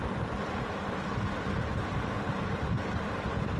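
Steady low background hum and rumble, like a fan or air conditioner running in a small room, with a few soft low thumps.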